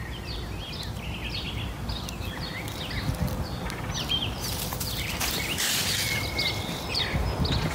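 Birds chirping, many short hooked calls repeating through the whole stretch, over a steady low wind rumble. A few brief crackling rustles stand out around the middle.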